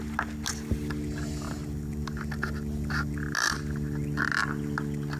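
Scissors cutting into a thin plastic soda bottle: a couple of light clicks, then two short, louder cuts about three and a half seconds in and again a second later, over a steady low hum.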